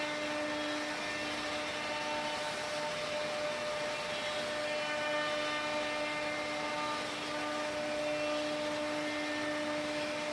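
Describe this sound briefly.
Weeke Optimat BP-140 CNC router running.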